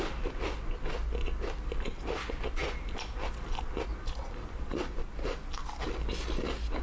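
A person biting and chewing small, crisp, round coarse-grain biscuits: a quick, irregular run of sharp crunches that goes on without a break.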